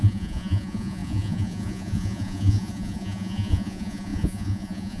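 A steady low mechanical hum, like a motor running.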